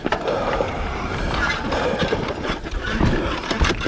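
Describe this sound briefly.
Mountain bike ridden over a dirt forest trail: tyres crunching over dirt and roots while the bike rattles and knocks over bumps.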